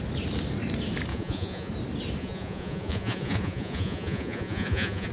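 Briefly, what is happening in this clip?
Several sharp clicks and small rattles as a folding selfie-stick tripod is unfolded and adjusted by hand, over a steady low outdoor rumble.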